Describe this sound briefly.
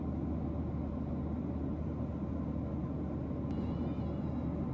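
Steady cabin noise of a Boeing 737-900 in cruise flight: an even rush of engine and airflow noise, strongest in the low range.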